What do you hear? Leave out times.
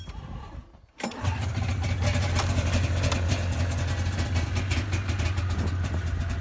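A cold 1998 Polaris Indy Lite 340 snowmobile's two-stroke engine being pull-started: about four pulls of the recoil starter, each a short burst of the engine turning over.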